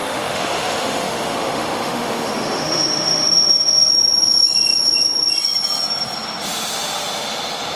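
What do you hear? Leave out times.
Class 142 Pacer diesel railbus running in on the rails.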